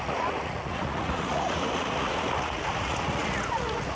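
Wind buffeting the camera microphone, a gusty rumble, over the wash of small waves breaking on the beach.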